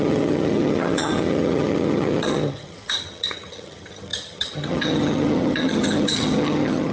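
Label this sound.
sieve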